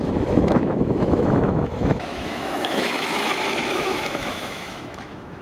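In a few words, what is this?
longboard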